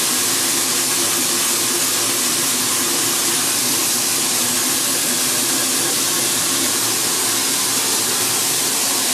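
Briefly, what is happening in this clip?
Laboratory shotcrete spray nozzle (Sika MiniShot) spraying mortar with compressed air: a steady hiss.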